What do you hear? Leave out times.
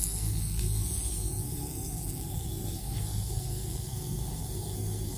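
Permanent-makeup machine pen running with a steady low hum.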